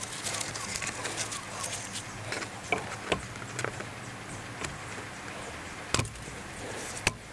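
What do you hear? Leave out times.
Shears snipping along the cut edges and corners of a plastic rain gutter, trimming them smooth.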